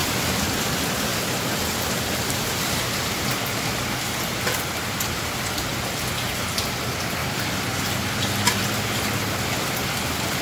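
Steady rain falling, with scattered drops tapping and a low steady rumble underneath.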